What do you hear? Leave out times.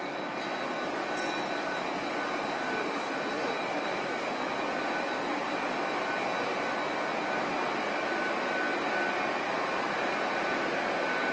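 Hitachi Class 800 bi-mode train's underfloor diesel generator units running steadily: an even drone with a few steady high-pitched whining tones.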